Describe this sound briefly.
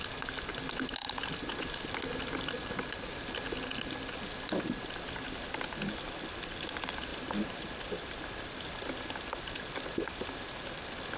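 Underwater sound picked up by a camera in its housing.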